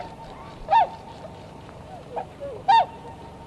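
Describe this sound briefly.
A flock of swans calling on the water: many short, honking calls, scattered and often overlapping.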